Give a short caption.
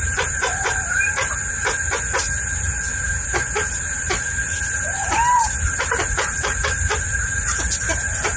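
Serama chickens pecking.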